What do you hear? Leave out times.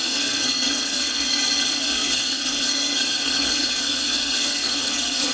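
Gural cheese slicer running with its circular blade being sharpened: the stone grinding on the spinning blade's edge gives a loud, steady, high-pitched squeal over a low motor hum.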